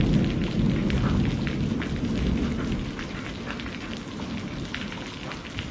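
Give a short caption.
Thunderstorm: steady, heavy rain.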